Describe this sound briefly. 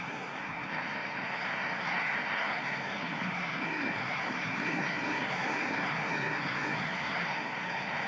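Yamaha SuperJet stand-up jet ski's two-stroke engine running under way, with water rushing and spraying against the hull.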